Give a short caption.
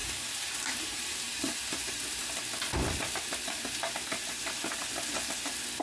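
Chicken frying in a cast-iron skillet with a steady sizzle, while red potatoes are mashed in a pot beside it: a scattering of sharp knocks of the potato masher against the pot.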